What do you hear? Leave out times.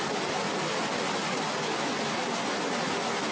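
Waterfall: a steady, even rush of falling water that does not change in level, with little deep rumble.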